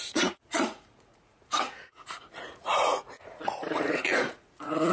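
Dogs play-growling and grumbling at each other in rough play: a string of short vocal calls, longer and louder near the end.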